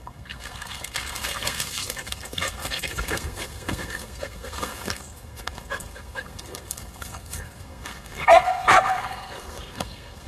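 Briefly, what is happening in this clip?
Samoyed puppy splashing and wading through a shallow, trickling stream.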